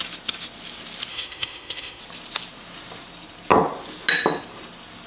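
Diced vegetables dropping into a stainless steel mixing bowl with faint scattered ticks. Then a small bowl is set down on a wooden table with two knocks about half a second apart, the second with a short ringing clink.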